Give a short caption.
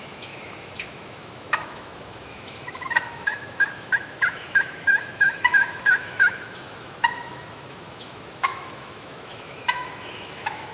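Wild turkey calling.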